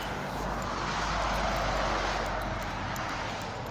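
A road vehicle passing by, its engine and tyre noise swelling to a peak about one and a half seconds in and then fading.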